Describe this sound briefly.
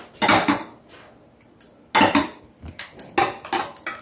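A serving spoon clinking and scraping against a bowl and a metal loaf pan while tomato sauce is spooned over lasagna layers: a string of irregular taps and knocks, a few of them sharper and louder.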